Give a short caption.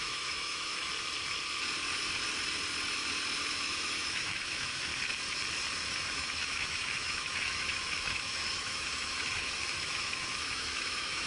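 Honda Super Cub 50's small air-cooled single-cylinder four-stroke engine running steadily while riding, a continuous mechanical buzz mixed with road and wind noise, picked up by a camera mounted on the bike.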